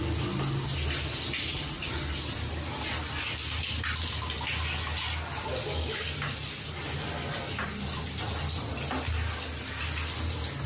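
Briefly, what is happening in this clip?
Water running from a handheld shower head onto a small dog's wet coat in a bathtub, a steady spray with a few short sharp sounds.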